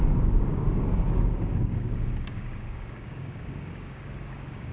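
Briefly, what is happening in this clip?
Road and traffic noise heard from inside a Tesla Model 3's cabin, with no engine note.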